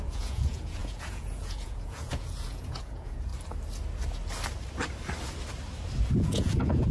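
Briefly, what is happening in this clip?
Scattered light clicks and knocks of a quick-release bar clamp being worked and tightened onto a long wooden handle blank on a wooden workbench.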